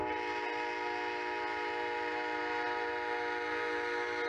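Locomotive air horn on an approaching train, one long blast of several notes sounding together as a chord, held steady and cutting off near the end.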